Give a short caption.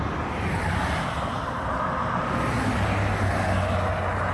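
Road traffic on a divided highway.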